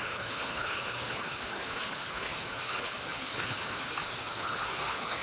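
Oxy-fuel cutting torch on a motorized circle-cutting machine, hissing steadily as its cutting jet bevels the edge of a thick steel plate ring.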